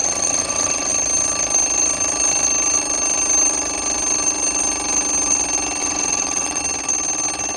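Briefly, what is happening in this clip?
Westclox alarm clock ticking faintly.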